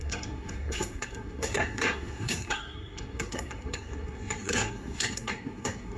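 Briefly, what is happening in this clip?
Steel tire irons clinking and scraping against a dirt bike's spoked metal rim as a tire bead is levered over it: irregular sharp metal clinks and taps, with a steady low hum underneath.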